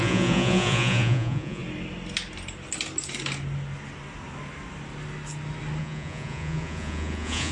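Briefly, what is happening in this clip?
Small metal clicks and clinks from hand tools and fittings on a Toyota 5L diesel injection pump.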